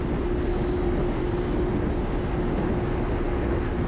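Ferry engines running: a steady low rumble with a constant hum.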